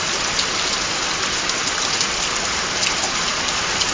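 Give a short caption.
Steady rain falling, an even hiss with many separate drops striking close by.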